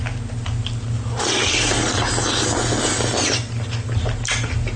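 Eating noise from a bowl of icy mulhoe broth: a slurp lasting about two seconds, starting about one and a half seconds in, then a few faint mouth clicks and one sharp click near the end, over a low steady hum.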